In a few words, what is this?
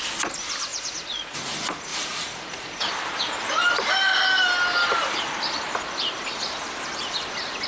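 running water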